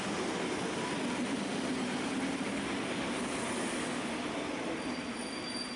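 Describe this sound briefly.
ER2K electric multiple unit pulling into a station platform: the rumble of its wheels and cars grows louder as it comes alongside, with brief high wheel squeals as it slows.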